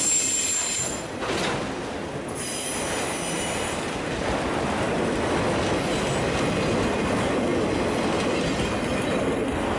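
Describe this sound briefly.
Freight train's autorack cars rolling past, steel wheels rumbling on the rails.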